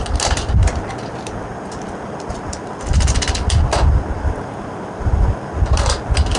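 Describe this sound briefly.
Irregular clicks, taps and handling knocks of a screwdriver and plastic switch and socket parts being screwed onto a laminate switch board.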